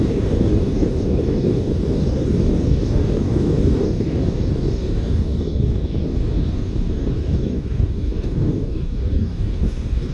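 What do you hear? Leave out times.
Heavy wind buffeting on a GoPro microphone inside its waterproof case, over a riding KTM Duke motorcycle's engine running underneath.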